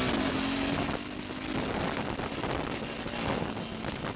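ATV engine running while it drives fast over rough pasture; the engine note drops away about a second in. Many short knocks and rattles run through the steady driving noise.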